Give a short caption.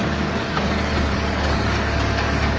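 Vertical-shaft concrete mixer pump running steadily, an even mechanical hum and rattle.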